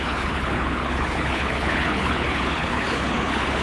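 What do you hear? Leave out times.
Class 170 Turbostar diesel multiple unit drawing slowly into the platform, its diesel engines and wheels on the rails growing steadily louder as it comes closer.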